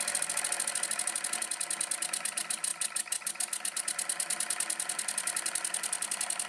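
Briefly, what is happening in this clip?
Homemade single-cylinder steam engine, built on a 1970s Cadillac air-ride compressor, running on steam with a fast, even beat of exhaust chuffs.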